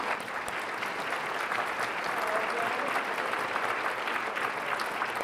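Audience applauding: a room full of people clapping, breaking out suddenly and holding steady.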